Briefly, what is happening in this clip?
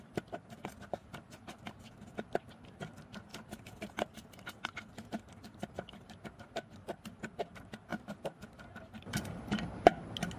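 Wooden pestle pounding and mashing cooked jackfruit seeds, bamboo shoot and turmeric leaves in a metal pot.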